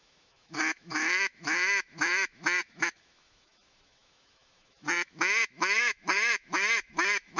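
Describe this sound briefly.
Duck call blown in three loud strings of quacks, about seven to ten quacks in each string. Between the strings come a short, rapid chatter and two single quacks.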